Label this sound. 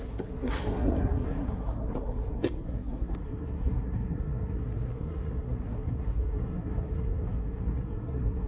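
background rumble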